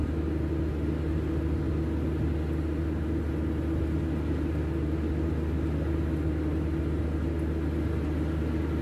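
Steady, loud mechanical drone of running machinery: a constant low hum that holds one pitch throughout, with no starts, stops or knocks.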